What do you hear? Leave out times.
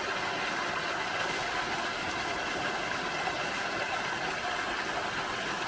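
Small waterfall pouring into a rocky pool: a steady rush and splash of falling water.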